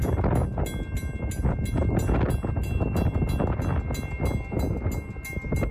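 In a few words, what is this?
crossing bell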